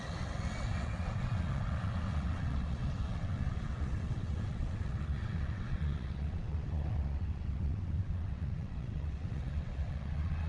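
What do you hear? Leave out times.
American Airlines narrow-body twin-jet airliner taxiing with its engines whining steadily.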